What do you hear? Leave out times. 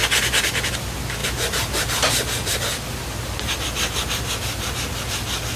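Soft pastel stick scratching over toothy mixed-media paper in several runs of quick back-and-forth strokes, separated by pauses, with a few sharp taps.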